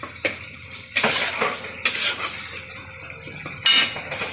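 Steel spatula scraping and knocking against a steel kadai while stirring a thick masala gravy, a few strokes, then a louder ringing metal clank about four seconds in as the spatula is set down in the pan.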